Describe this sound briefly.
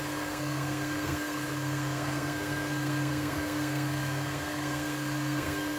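FDM 3D printer printing: its stepper motors whine in steady tones over a hum that pulses as the print head shuttles back and forth, with a fan hiss underneath.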